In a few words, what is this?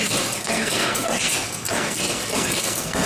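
punching bag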